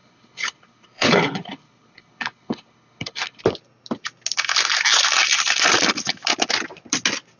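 Trading cards being handled on a table: scattered clicks and taps as cards are picked up and set down, with a sharp snap about a second in. About four and a half seconds in comes a dense stretch of card-on-card sliding and rustling that lasts nearly three seconds.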